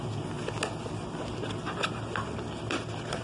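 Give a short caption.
Irregular sharp plastic clicks and taps from a small mobile phone being handled while its back cover and battery are worked.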